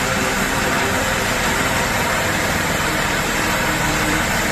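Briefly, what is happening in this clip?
Engine-driven machinery running steadily at a constant pace.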